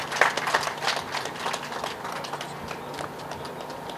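Scattered audience applause, irregular hand claps that are densest at first and thin out and fade over the last second or so.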